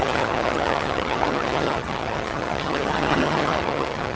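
Steady rush of flowing river water around a kayak under way, without clear single strokes or splashes.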